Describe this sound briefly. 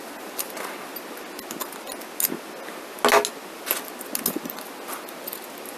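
Pliers clicking on the metal tines of a fork as they are gripped and bent: scattered light metallic ticks.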